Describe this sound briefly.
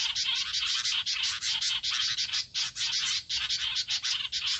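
A dense, steady chorus of rapid ticking calls from small animals in the grassland, with a few faint bird calls over it.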